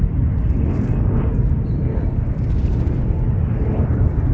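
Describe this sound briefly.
Outdoor backyard ambience dominated by a steady low rumble.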